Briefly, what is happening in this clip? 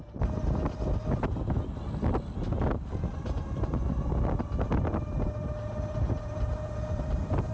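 Wind buffeting the microphone on a moving open electric tricycle, a loud, uneven low rumble with knocks from the road, over a steady whine from the electric motor.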